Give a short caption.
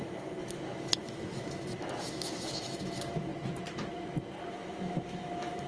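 Inside a Southern Class 377 electric multiple unit running along the line.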